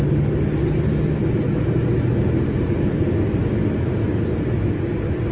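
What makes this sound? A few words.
bus engine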